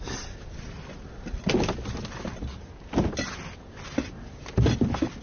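Gloved hands scraping and scooping loose soil and rotten wood debris on a patio: a few scuffs and scrapes, with a sharper thump near the end. A bird cooing in the background.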